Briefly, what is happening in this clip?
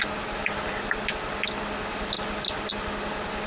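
Close-miked ASMR eating of ice cream: an irregular run of wet mouth clicks and smacks, with sharper clicks scattered throughout.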